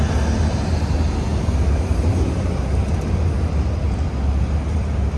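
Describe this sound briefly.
Low rumble of road vehicles moving past, fading slowly.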